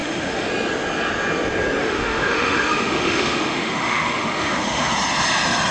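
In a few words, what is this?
jet engine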